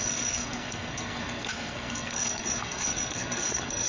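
Fishing reel being cranked, with a light metallic clicking and rattling and one sharp click a little before halfway, over a steady low hum.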